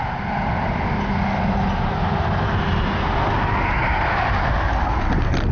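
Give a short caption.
Wind rumbling on the microphone and tyre noise from a bicycle riding over rough asphalt, with scattered sharp clicks and rattles from the bike.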